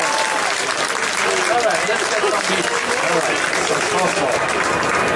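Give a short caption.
Audience applauding with voices calling out among the claps, right after a violin piece ends.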